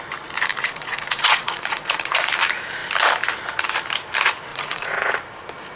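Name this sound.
foil wrapper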